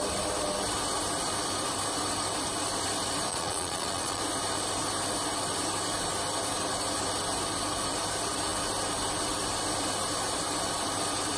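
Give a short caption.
Hotpoint WM63P washing machine taking in water.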